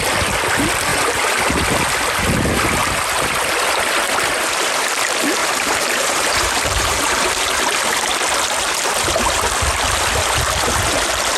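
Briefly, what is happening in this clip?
The Spree river rushing steadily, an even wash of flowing water.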